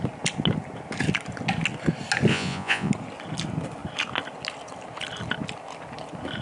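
A person chewing and biting instant noodles, with wet mouth sounds and scattered sharp clicks of metal chopsticks against a steel tray.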